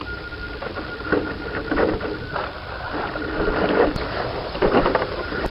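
Tamiya CC-01 radio-controlled crawler climbing over rocks. Its electric motor and gears whine in a steady high tone, while the tyres scrabble and knock on stone in short clattering bursts. Near the end the truck tips over onto its side.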